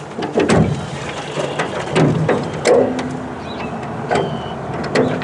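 Tiller outboard motor being pull-started by hand: the recoil starter cord is yanked about five times, each pull a sharp rasp. The engine turns over briefly after some pulls but does not catch.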